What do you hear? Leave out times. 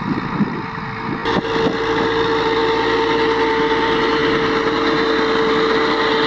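NH Dabang 85 tractor engine working under load while pulling a disc harrow.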